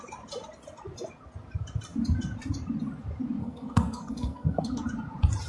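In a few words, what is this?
vehicle interior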